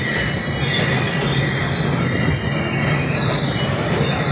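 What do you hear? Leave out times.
Freight wagons rolling past on a curve, their steel wheels squealing with a steady high-pitched tone over the continuous rumble of wheels on rail. The squeal comes from wheel flanges rubbing the rail through the curve.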